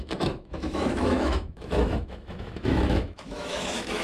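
A blade sawing through carpet glued to a boat's hull lining, in about five rough cutting strokes with short pauses between them.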